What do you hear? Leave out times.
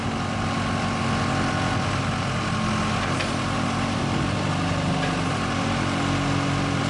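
The Case 4T-390 four-cylinder turbo diesel of a 1997 Case 580 Super L backhoe runs steadily while the backhoe boom and bucket are worked. Its note shifts slightly at several points.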